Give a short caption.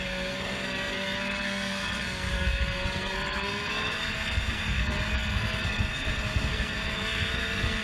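Motorcycle engine running on the move, its pitch slowly rising and falling with the throttle, under heavy wind rumble on the camera microphone.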